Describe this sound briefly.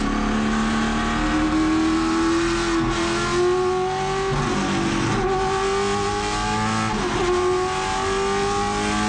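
Holden Commodore race car's V8 engine heard from inside the cabin, revving hard on track. The pitch climbs through each gear and drops sharply at each shift, over and over.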